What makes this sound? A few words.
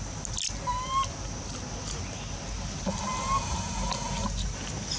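baby monkey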